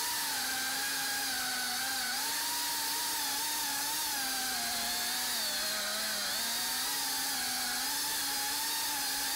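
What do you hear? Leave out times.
Drone's electric motors and propellers whining loudly, heard from the drone's own camera, the pitch wavering up and down as the throttle changes.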